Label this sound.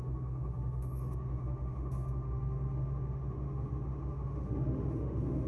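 truck engine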